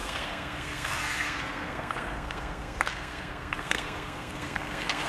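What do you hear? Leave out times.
Ice hockey play: skates scraping and carving on the ice, with several sharp clicks of sticks on the puck, over a steady hum.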